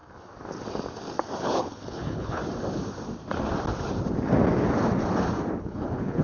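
Wind rushing over a skier's camera microphone, mixed with the hiss and scrape of skis on snow. It starts quiet and grows louder in uneven swells through the second half.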